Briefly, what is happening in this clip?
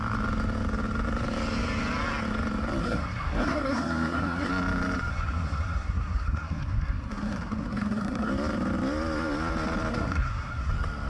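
Kawasaki KDX220 two-stroke dirt bike engine heard close up while riding, its revs constantly rising and falling as the throttle is worked and gears are changed along the trail.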